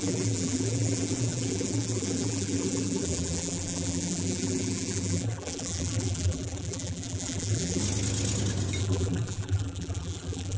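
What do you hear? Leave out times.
Truck engine running under load, revving up and down in repeated surges while the truck climbs a rocky wash on a tow strap.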